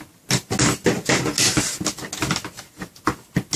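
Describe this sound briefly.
Clear plastic blaster shell parts clicking, knocking and scraping against each other as they are handled and fitted together by hand.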